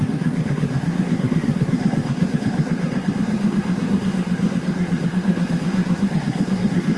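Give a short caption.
2009 Triumph Speedmaster's fuel-injected 865 cc parallel-twin running steadily at idle through stock 2008 pipes with bored-out baffles. This is its first run after winter, warming up.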